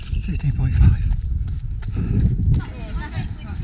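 A runner's footsteps and wind buffeting the camera's microphone, with faint, indistinct voices in the background.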